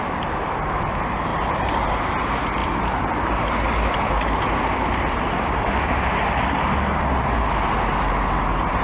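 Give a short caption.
Longboard wheels rolling over asphalt and paving slabs: a steady rolling roar with a low rumble that swells and eases.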